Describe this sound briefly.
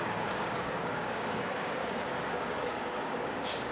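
Heavy-duty 50-ton rotator wrecker's diesel engine running steadily.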